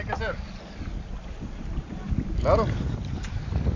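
Wind buffeting the microphone on an open boat at sea, a steady low rumble, with water sounds alongside the hull. Two short vocal exclamations break through, one just after the start and one near three seconds in.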